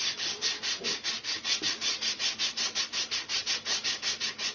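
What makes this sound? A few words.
cylinder head lapping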